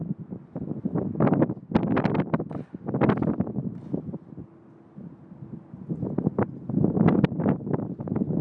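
Wind buffeting a phone's microphone in loud, irregular gusts, easing to a lull about halfway through before picking up again.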